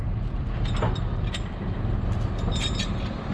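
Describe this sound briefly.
An engine idling steadily, with scattered knocks and clatter.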